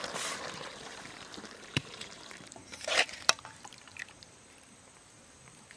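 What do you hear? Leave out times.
A metal kadai of freshly cooked bottle-gourd and small-fish curry being lifted off the fire and handled, with sharp clinks and clatters of the pan and a metal spoon.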